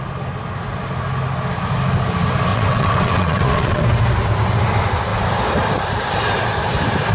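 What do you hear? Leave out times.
A Class 66 diesel freight locomotive, with a two-stroke V12 engine, approaches with its engine note growing steadily louder.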